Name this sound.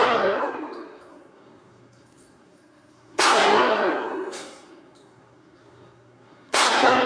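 pistol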